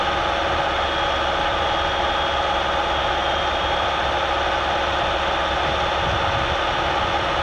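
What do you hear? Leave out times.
In-cabin sound of a Citroën Nemo's 1.3 Multijet four-cylinder turbodiesel cruising steadily at about 90 km/h in fifth gear, its engine drone mixed with tyre and road noise on a wet motorway.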